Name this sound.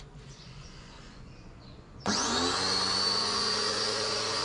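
pressure washer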